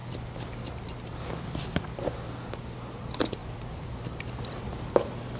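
Hair-cutting shears snipping through wet hair: scattered faint snips, a few a little louder. The stylist is working a cutting line on a graduated bob.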